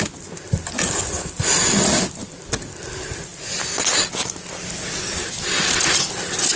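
Soft rustling and handling noises around a cardboard box lined with a blanket, with one sharp click about three and a half seconds in.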